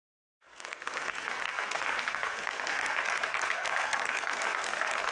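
Dead silence for about a second, then an audience applauding, fading in quickly and going on steadily as many hands clap.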